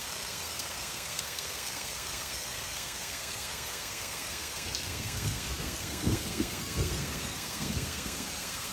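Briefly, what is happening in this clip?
Heavy rain falling steadily on pavement and foliage.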